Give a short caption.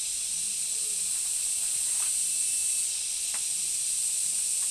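Steady high-pitched insect chorus, with faint scattered clicks and rustles of wild betel (lá lốt) leaves being snapped off by hand.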